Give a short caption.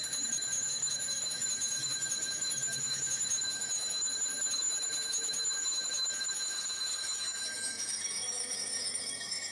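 Bells ringing rapidly and without pause, a shrill, steady metallic jangle.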